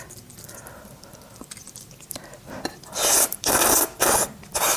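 A person slurping garlic-sauce oyster and glass noodles off the shell, in four or five loud sucking bursts starting about three seconds in, after a few soft clicks.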